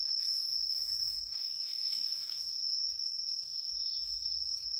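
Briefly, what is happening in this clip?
Night-singing crickets: a continuous high-pitched trill that holds steady throughout. Occasional soft clicks and rustles come through over it.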